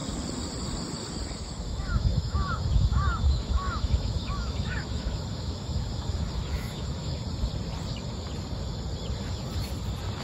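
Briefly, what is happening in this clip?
Insects chirping in a steady, pulsing high trill.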